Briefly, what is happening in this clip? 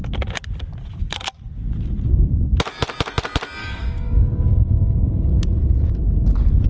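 Sharp metallic clicks of the Smith & Wesson M&P FPC 9mm carbine being handled.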